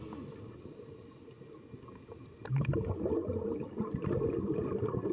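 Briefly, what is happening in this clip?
Scuba diver breathing through a regulator under water: a short hiss of inhalation.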